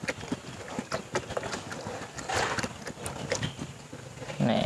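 Wet batik cloth being rubbed and pressed by hand in a basin of dye solution: irregular small splashes, slaps and squelches of fabric in liquid, with a somewhat louder splash about four and a half seconds in.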